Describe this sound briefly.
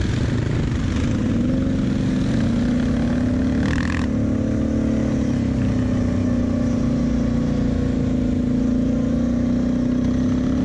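Sport quad's engine running at a steady, moderate throttle while riding.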